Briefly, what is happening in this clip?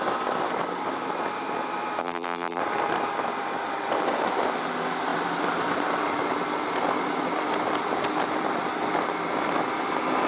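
Yamaha inline-four sportbike engine heard from the rider's position.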